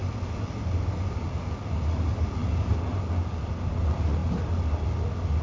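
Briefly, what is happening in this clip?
Moving train heard from inside the carriage: a steady low rumble of the wheels running on the rails.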